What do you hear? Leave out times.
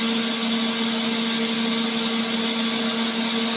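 TIG welding arc on a thin steel exhaust pipe.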